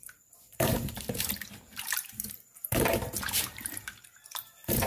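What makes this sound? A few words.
water splashing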